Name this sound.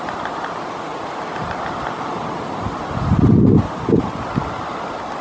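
wind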